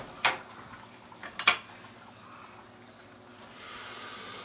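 A metal spoon knocks twice against a large aluminum pot, then stirs through a simmering stew with a steady liquid swishing.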